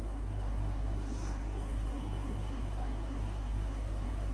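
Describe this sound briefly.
Steady electrical mains hum: a constant low hum with a stack of higher buzzing overtones, unchanging in level.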